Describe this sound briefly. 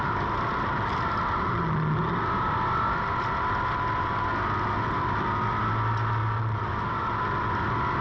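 Dirt-track race car's engine running hard, over a steady rush of tyre and gravel noise.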